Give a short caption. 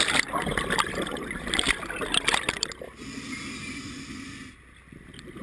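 Scuba diver breathing through a regulator underwater.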